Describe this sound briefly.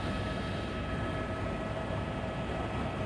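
Helicopter in flight heard from inside the cabin: a steady rotor and engine noise with several steady high tones held over it.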